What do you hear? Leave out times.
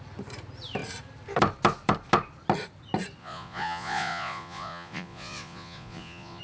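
Cleaver chopping on a thick wooden chopping block, mincing garlic.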